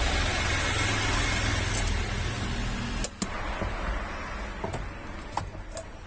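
Steady low rumble and hiss that eases off about halfway through, with several light clicks and knocks as the steering motor is handled on the steering column.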